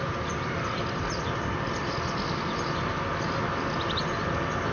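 Birds chirping briefly a few times over a steady low rumble and a faint steady high hum.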